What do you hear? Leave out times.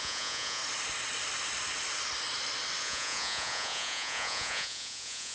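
Upholstery steam cleaner's hand tool working over a chair's fabric: a steady loud hiss over the machine's low motor hum.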